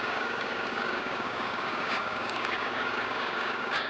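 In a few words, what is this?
motorcycle engine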